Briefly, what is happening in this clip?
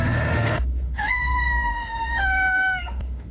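Cat meowing.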